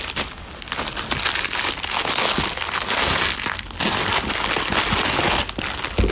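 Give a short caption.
Packaging and craft paper being handled and unwrapped.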